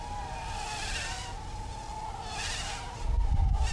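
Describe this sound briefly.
Micro quadcopter's tiny 0820-15 (8 mm) motors whining in flight, the pitch wavering up and down with throttle and the buzz swelling louder at times.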